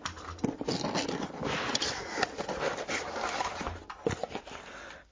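Cardboard shipping box being opened by hand: cardboard scraping and rustling as the flaps are pulled apart, with several sharp knocks.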